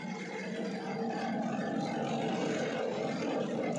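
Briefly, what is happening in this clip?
Belt-driven groundnut picking machine running steadily, its electric motor and pulleys turning the picking drum with a continuous mechanical noise.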